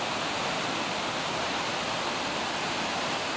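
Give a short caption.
Water pouring over a concrete dam spillway and the weir below it, a loud, steady rush of falling and churning water.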